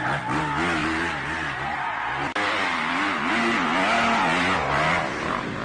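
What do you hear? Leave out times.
Dirt bike engines revving hard under load on a steep hill climb, the pitch rising and falling again and again as the throttle is worked.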